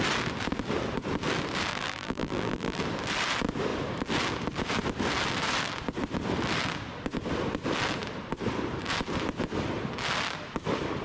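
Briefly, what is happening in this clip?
Aerial fireworks display.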